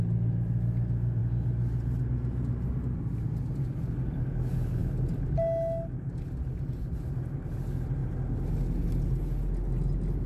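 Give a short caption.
Steady low hum of a car's engine and tyres on the road, heard from inside the cabin while driving.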